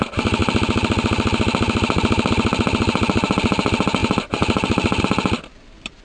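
Airsoft rifle firing on full auto: one long burst of rapid, evenly spaced mechanical clicks lasting nearly six seconds, with two momentary breaks.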